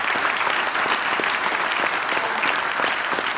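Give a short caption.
A large crowd in a hall applauding steadily, a dense patter of many hands clapping.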